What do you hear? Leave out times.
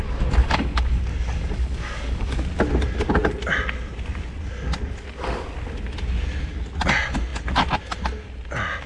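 Steady wind rumble on the microphone of a camera moving along a forest trail. Over it come irregular crackles and snaps as dry leaves and twigs on the path are run over.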